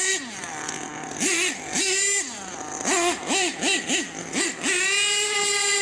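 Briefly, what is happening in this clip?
Nitro glow engine of an HPI Savage X 4.6 RC monster truck revving in quick repeated throttle blips as it is driven, its pitch rising and falling with each one.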